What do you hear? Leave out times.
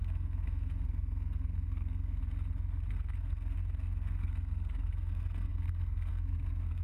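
Harley-Davidson Road Glide Custom's V-twin engine running steadily at highway cruising speed, under a constant wind rumble on the bike-mounted microphone.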